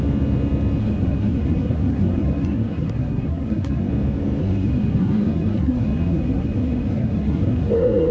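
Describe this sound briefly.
Inside the cabin of an Airbus A319-112 climbing after takeoff.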